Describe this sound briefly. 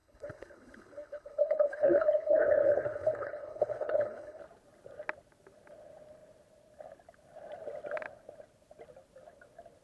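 Muffled underwater sound picked up by a camera held below the surface: irregular swishing and gurgling bursts of water moving around it as the snorkeler swims.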